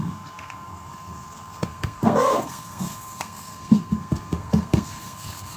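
Domestic cat making a short, soft meow about two seconds in, followed by a run of faint short low sounds.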